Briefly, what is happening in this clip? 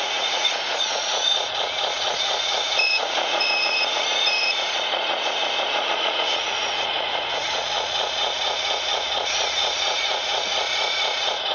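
Simulated diesel engine sound from an RC truck or construction machine's sound module, its pitch rising and falling as it works, with a reversing beeper sounding in four short runs of beeps.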